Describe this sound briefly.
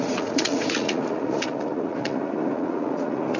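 Inside an automatic Mercedes-Benz car pulling away from the kerb.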